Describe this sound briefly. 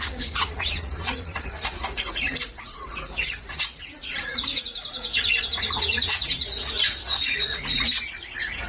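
Mixed cage birds, budgerigars among them, chirping and twittering without pause.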